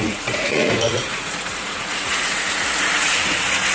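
Small chicken cubes frying in oil and spices in a non-stick pan that has just been uncovered, with a spatula stirring them. The sizzle is a steady hiss that grows a little louder over the last couple of seconds.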